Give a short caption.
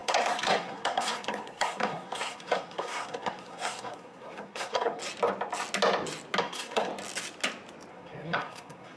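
Socket ratchet on a long extension clicking in rapid runs as a starter mounting bolt is backed out.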